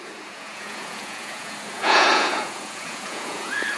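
A single breathy exhale, like a sigh, about two seconds in, over faint steady background hiss.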